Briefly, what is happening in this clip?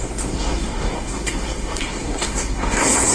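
Close-miked mukbang eating sounds: wet chewing and lip smacks, with fingers squishing rice and chicken curry on a banana leaf.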